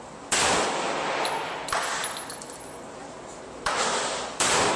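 Four pistol shots from a 1911-style .45 ACP pistol, each ringing on in a long echo off the walls of an indoor range. The first and last shots are the loudest.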